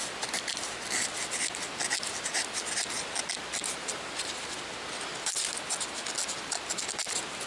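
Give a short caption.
Dry twigs and tinder being snapped and shredded by hand: a scatter of small crackles and tearing sounds.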